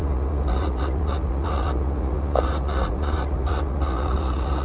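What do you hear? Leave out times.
Steady in-cabin driving noise of a car on the move: a low drone of engine and tyres on a wet road, heard from a dashboard camera inside the car.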